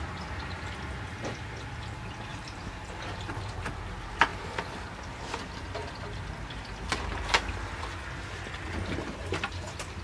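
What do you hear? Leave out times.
A cat moving about inside a cardboard box, with scattered light taps and scrapes of paws on cardboard over a low steady rumble.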